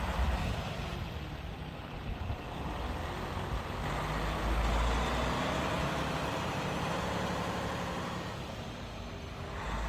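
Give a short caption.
Freightliner Cascadia 113 semi tractor's diesel engine running as the truck drives across a lot, getting louder as it comes past and fading as it pulls away.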